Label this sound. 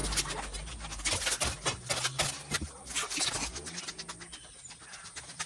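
demolition hammer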